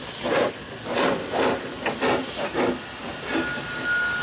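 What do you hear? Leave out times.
Narrow-gauge steam locomotives working a freight train.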